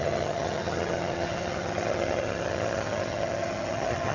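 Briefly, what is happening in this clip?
Heavy construction machine's engine running steadily.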